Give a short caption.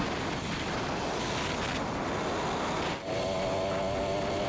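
Wind rushing over the mic of a KTM RC 200 motorcycle ridden at highway speed.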